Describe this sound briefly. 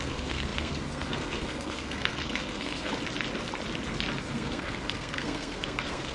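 Steady rain with scattered drops ticking, over low, distant rolling thunder.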